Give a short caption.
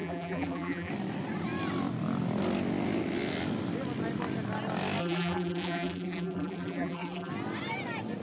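Motorcycle engines running, their pitch rising and falling, with crowd voices over them.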